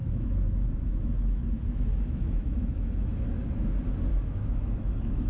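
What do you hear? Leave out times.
Steady low rumble of street traffic and road noise, heard from a bicycle moving along a city street.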